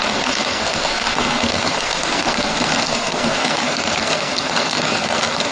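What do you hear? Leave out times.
HO-scale model trains rolling past on KATO Unitrack over a plastic viaduct: a steady rolling rattle with a dense stream of small clicks from the wheels and rail joints.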